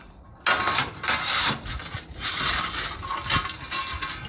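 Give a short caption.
Metal shovel scraping across the grill's tiled floor as hot lump charcoal is dumped and pushed into place, the coals clinking and tinkling against one another. It comes in two runs of scraping with a short pause between.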